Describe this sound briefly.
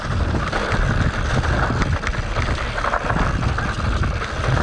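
Mountain bike riding down a dirt trail: wind buffeting the camera microphone over the tyre noise, with a few sharp knocks from the bike on rough ground.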